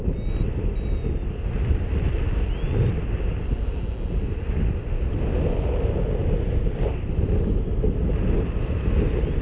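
Wind buffeting the camera's microphone in flight under a paraglider wing: a loud, steady rush with no breaks. Faint short high beeps and chirps come and go over it.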